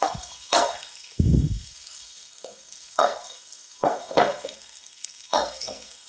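Sliced onions frying in ghee in a metal kadai, stirred with a spatula: several sharp scrapes of the spatula against the pan over a faint sizzle, with one duller, longer scrape about one and a half seconds in.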